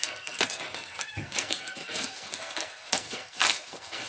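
Black plastic bag packaging crinkling and rustling as it is cut and pulled open by hand, with several sharper crackles and snips.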